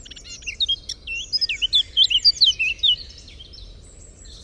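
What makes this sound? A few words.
bird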